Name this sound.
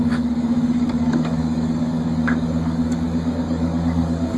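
electric motor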